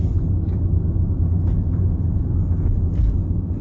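Steady low road rumble inside a Tesla's cabin as it drives at about 20 mph, with a few faint scattered ticks.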